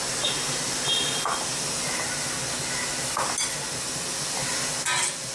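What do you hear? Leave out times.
Hands mixing and kneading a wet flour dough in a glass bowl: irregular sharp clicks and knocks of fingers and the bowl against the glass and countertop over a steady hiss, with a couple of brief ringing clinks of a steel bowl against the glass.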